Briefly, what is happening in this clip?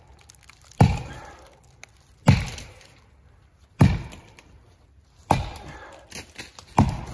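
Felling axe with a 4-pound head on a 36-inch handle chopping into the trunk of a dead standing tree.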